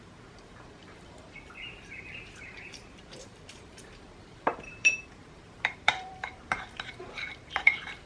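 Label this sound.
spoon and bowl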